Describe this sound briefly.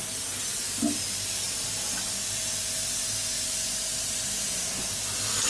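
Kitchen tap running into a sink.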